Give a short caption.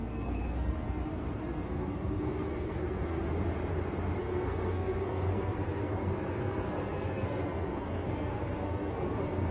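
MTR M-Train electric metro car.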